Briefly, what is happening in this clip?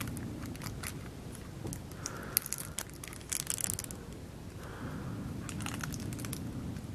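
Hands handling a cardboard box and a CD in a plastic sleeve: scattered clicks and taps with crinkling of the plastic packaging.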